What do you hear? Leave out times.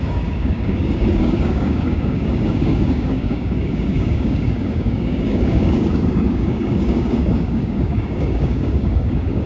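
Freight train hauled by an electric locomotive passing close by.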